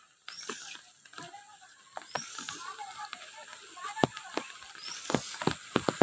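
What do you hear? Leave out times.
Frogs croaking over flooded fields, with birds chirping.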